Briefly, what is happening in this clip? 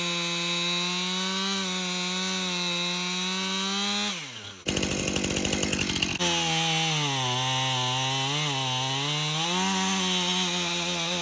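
Two-stroke gas chainsaws at full throttle cutting through a hardwood log, the engine note sagging and picking back up as the chain loads in the wood.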